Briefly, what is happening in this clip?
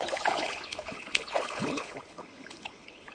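A dog wading and swimming through a shallow river, the water sloshing and splashing irregularly around its body.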